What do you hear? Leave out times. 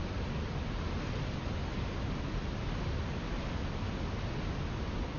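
Whitewater river rushing over boulders below a waterfall: a steady, dense rush of water.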